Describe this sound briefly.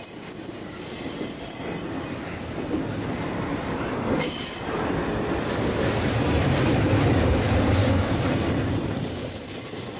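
Double-stack intermodal freight cars rolling past: steel wheels rumbling over the rails, with thin high-pitched wheel squeals coming and going.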